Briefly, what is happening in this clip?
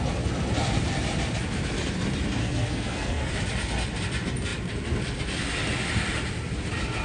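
Loaded ethanol tank cars rolling past on the rails: a steady rumble of steel wheels on track with occasional clicks.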